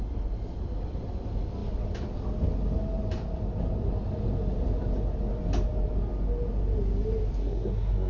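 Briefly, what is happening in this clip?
Toden 7700 series tram running along its track, heard from inside.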